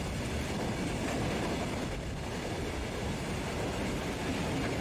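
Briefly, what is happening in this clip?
Loaded roll-on roll-off freight train of flat wagons carrying lorries rolling past close by, its wheels and wagons clattering steadily.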